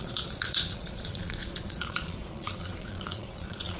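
Popping candy crackling inside a mouth, picked up by an earphone microphone held at the lips: irregular small pops and clicks as the candy's trapped carbon dioxide bursts free in saliva.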